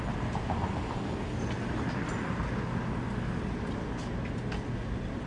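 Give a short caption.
Downtown street traffic.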